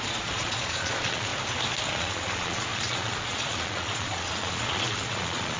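Steady rain falling on grass, a soft even patter with scattered droplet ticks and one sharper tick about one and a half seconds in.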